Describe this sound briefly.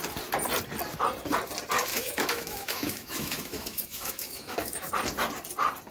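A Doberman pinscher panting and giving small whines close to the microphone while being petted, mixed with scattered clicks and rustles of handling.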